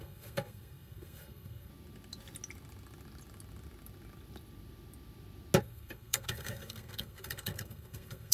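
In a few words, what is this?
ice cubes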